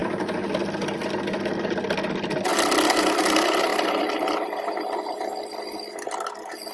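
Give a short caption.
Bench drill press running, its bit boring into a small wooden handle.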